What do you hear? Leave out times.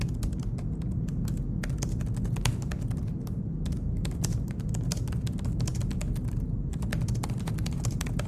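Typing on a computer keyboard.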